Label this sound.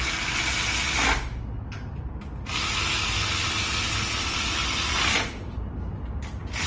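power ratchet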